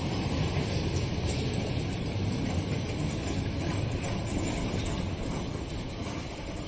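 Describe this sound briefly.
Southern Class 455 electric multiple unit running along the station tracks.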